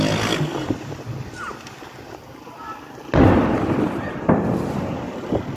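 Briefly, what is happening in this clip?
Wind rumbling on the microphone, cut off by an edit.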